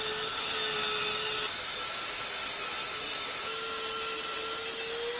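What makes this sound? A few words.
table saw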